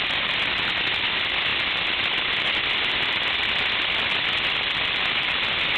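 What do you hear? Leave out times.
Radio-controlled car driving over grass and gravel, heard from its onboard camera: a steady, dense crackling rattle of the chassis and drivetrain shaking over rough ground. It gets louder and harsher in stretches.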